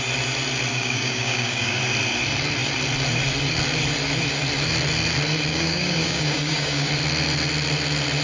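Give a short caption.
Syma X1 toy quadcopter's four small coreless electric motors and propellers whining, heard from a camera mounted on the craft.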